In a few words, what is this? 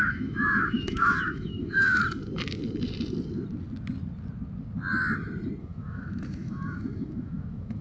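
crow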